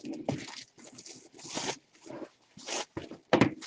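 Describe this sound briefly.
Plastic shrink wrap being torn and peeled off a cardboard trading-card box: a run of irregular crinkling rips.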